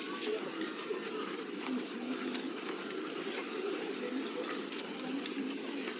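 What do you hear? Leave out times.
Steady high-pitched buzz of a cicada chorus over a low open-air murmur from the stadium.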